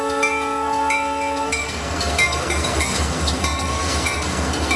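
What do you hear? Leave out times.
Diesel freight locomotive horn sounding a chord as the locomotives pass.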